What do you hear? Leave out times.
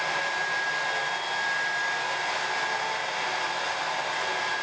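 Hand-held hair dryer running steadily while blow-drying hair: a continuous rush of air with a steady high whine.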